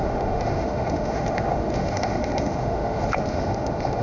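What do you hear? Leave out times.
Steady wind rumble on the microphone.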